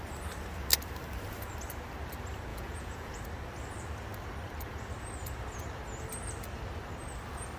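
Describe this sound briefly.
Steady low rumble of distant road traffic.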